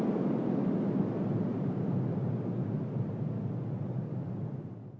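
The closing tail of a dubstep track: a low, noisy rumble left after the last beat, with no rhythm, slowly fading away and dying out just before the end.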